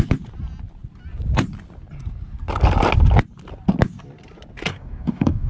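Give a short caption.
A volley of shotgun blasts from several hunters firing at incoming snow geese.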